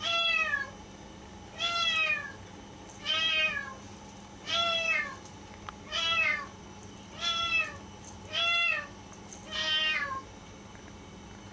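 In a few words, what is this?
kitten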